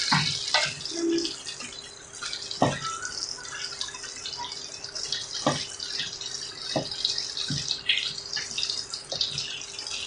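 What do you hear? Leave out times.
Eggplant tempura strips deep-frying in hot oil in a wok.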